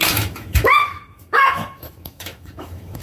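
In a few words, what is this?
dog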